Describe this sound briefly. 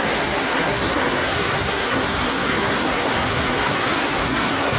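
Steady, loud rush of a river in flood, its water running fast and muddy.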